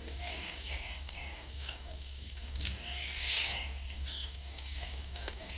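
Close-miked eating by hand: wet chewing and lip-smacking as rice mixed with bottle gourd curry is eaten from the fingers, with a louder burst of mouth noise just before three and a half seconds in. A steady low hum lies underneath.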